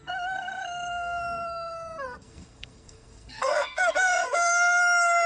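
A rooster crowing twice. The first crow is held on a long, slightly falling note. The second, louder crow starts about three and a half seconds in with a few short broken notes, then a long steady note that cuts off sharply.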